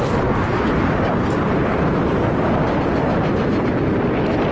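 Boeing 747's four jet engines at takeoff power during the takeoff roll: a loud, steady roar.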